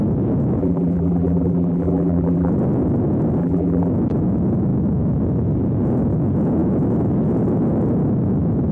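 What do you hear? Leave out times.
Steady wind noise buffeting the microphone: a constant rumbling rush with no distinct events.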